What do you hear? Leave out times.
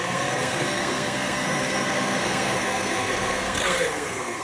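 Stand mixer's motor running steadily with its wire whip beating egg whites into meringue.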